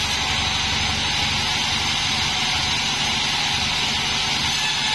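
36-inch band sawmill running steadily while sawing a bayur log: a low motor hum under a steady hiss of the blade.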